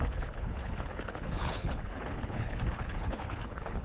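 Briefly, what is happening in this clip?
Wind buffeting a handlebar-mounted camera's microphone as a bike rides over a rough trail, with a dense rumble and continual small rattles and knocks from the ground.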